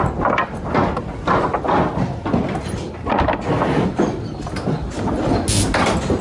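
Cattle being worked in a corral chute: irregular knocks, bangs and scuffling from hooves and the chute's gates and boards, with a brief hiss about five and a half seconds in.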